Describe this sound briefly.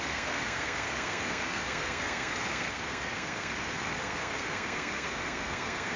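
Steady rush of a mountain stream pouring and cascading over boulders.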